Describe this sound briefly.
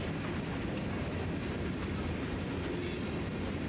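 Freight train's open-top hopper cars rolling past, with a steady rumble and clatter of steel wheels on the rails.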